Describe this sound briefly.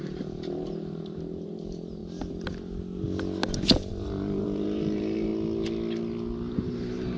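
A small engine running steadily.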